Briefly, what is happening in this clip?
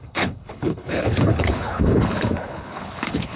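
Car door being unlatched and opened.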